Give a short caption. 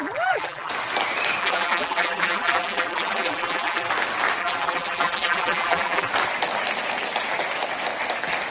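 Audience applause in an auditorium.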